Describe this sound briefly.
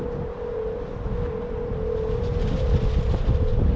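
Wind buffeting the microphone, a rough rumbling rush, with a steady hum underneath.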